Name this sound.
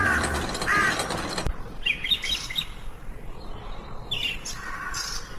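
cow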